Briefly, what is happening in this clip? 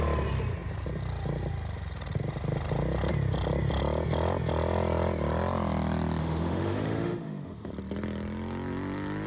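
1970 Honda CT70H Trail 70's small single-cylinder four-stroke engine, bored out to 109cc with an aftermarket exhaust and Mikuni carburetor, running from a cold start on choke. Several quick throttle blips come early on.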